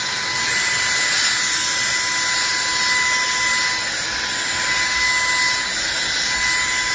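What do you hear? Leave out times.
A EUROTO 300 W cordless stick vacuum running steadily: a high, even motor whine over the rush of air through the brush head as it sweeps a fabric sofa cover.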